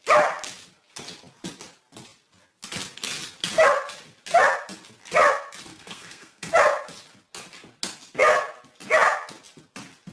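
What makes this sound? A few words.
dog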